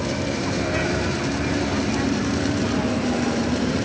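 Electric arc welding on steel: the steady crackling sizzle of the arc, with a steady low hum underneath.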